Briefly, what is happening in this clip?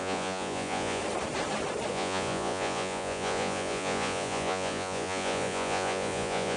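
Steam-hauled train, GWR King class 6023 King Edward II and its carriages, running at speed through a tunnel: a steady loud noise of wheels on rail and the locomotive working, enclosed and echoing by the tunnel walls, heard from an open carriage window.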